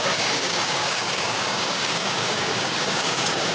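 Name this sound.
ambience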